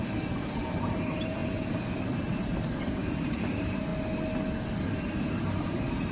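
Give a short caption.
Steady low rumble of a moving vehicle, with a constant whine running through it.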